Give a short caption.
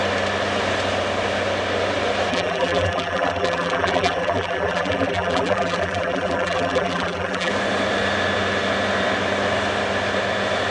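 John Deere X9 combine harvesters and a tractor running while harvesting wheat: a steady machinery drone with a thin high whine over it.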